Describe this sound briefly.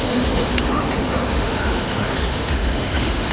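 Outdoor ambience.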